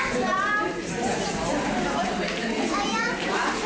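Hubbub of many young children's and adults' voices chattering at once, with a couple of higher-pitched child voices calling out.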